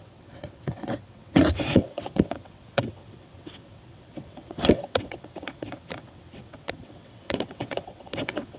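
Irregular light taps and clicks of close handling against a hard plastic container, with a few sharper knocks about a second in and one about halfway through, then a run of small ticks near the end.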